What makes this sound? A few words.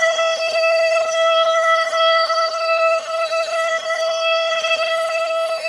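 warning siren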